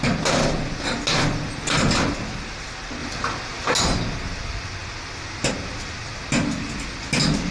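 Irregular metal clanks and knocks from garage door spring and track hardware being handled while the spring hook is fitted to its bracket: about eight sharp knocks, the loudest about three and a half seconds in.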